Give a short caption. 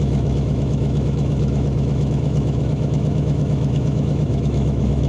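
Muscle car engine idling in a large, echoing room.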